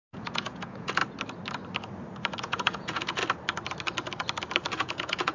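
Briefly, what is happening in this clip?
Typing on a Perixx PX-5200 mechanical keyboard with Cherry MX Brown switches.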